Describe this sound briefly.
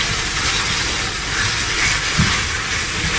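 Chicken mince frying in oil in a non-stick pan, a steady sizzle, with a few scrapes and knocks of a wooden spatula stirring the spices in.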